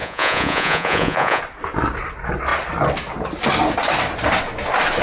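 Chow chow dogs whining in excitement at being taken out, with scuffling and a run of short clicks and knocks.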